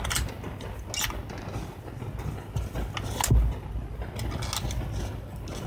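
Gloved hands loading a 35 mm film cassette into the open back of a Pentax Espio 140M compact camera: a few small plastic clicks and taps, then one louder knock about three and a half seconds in as the cassette drops into its chamber.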